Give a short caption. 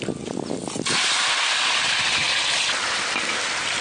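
Shredded potato frying in hot oil in a large aluminium karahi.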